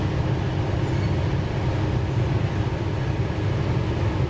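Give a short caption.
Steady, loud diesel engine rumble heard from inside a locomotive cab, as a High Speed Train power car and its coaches pass close by on the next track.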